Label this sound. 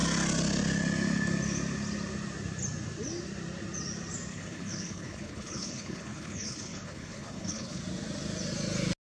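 traffic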